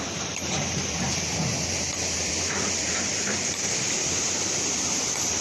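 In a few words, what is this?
rocks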